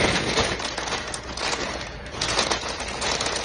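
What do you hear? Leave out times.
Plastic packaging bag crinkling and rustling as it is handled and opened, in irregular bursts.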